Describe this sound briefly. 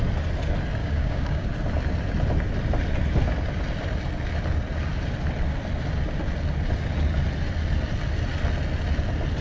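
Steady low rumble of vehicles driving on a gravel road: engine and tyre noise.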